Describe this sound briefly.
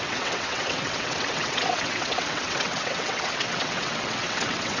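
Heavy rain falling steadily in a thunderstorm, an even hiss.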